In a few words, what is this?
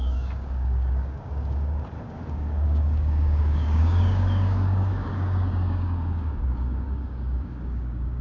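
vehicle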